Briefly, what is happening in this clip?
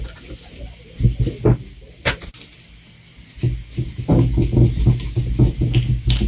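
Screwdriver clicking and scraping against the screws of a hand-cranked grinder's metal cover, with handling noise from the grinder.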